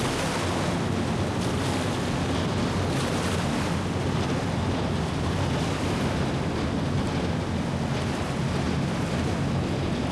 Duna River Ship Beach ZOOM0003
River Ship Beach
Ship, Peoples, beach, soundscape, field-recording, Humans, waves, Peaceful